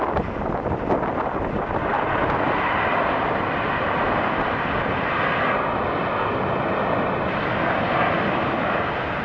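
Jet engines of a Boeing 737 airliner running steadily as it rolls along the runway. A faint high whine joins about five and a half seconds in for a second and a half, and the sound fades near the end.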